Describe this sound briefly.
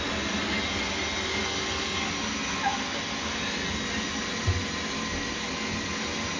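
iRobot Roomba robot vacuum running on a hardwood floor.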